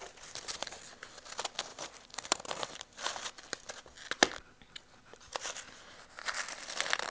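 Fingers digging into and squeezing powdery chunk ice in a plastic tub: crunching and crinkling in several bursts, with a sharp click about four and a half seconds in.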